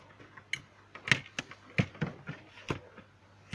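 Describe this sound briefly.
Snap-fit clips of a Samsung Galaxy Tab A's back cover clicking loose as a plastic opening pick pries it away from the frame.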